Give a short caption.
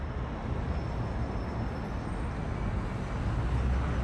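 Road traffic.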